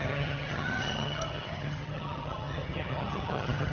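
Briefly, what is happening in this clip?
Dodgeballs being thrown, bouncing and hitting on an indoor court in a large sports hall, a run of irregular thuds and smacks under players' distant shouts and chatter.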